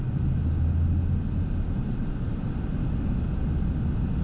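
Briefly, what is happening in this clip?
Steady low rumble of a moving vehicle, swelling and easing slightly without a break.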